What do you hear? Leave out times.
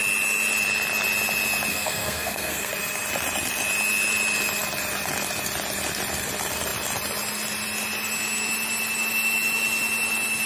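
Electric hand mixer running at steady speed with a high motor whine, its beaters whisking cake batter in a plastic bowl.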